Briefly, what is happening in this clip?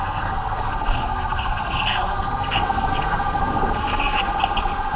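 Police car siren: a few slow wails rising and falling.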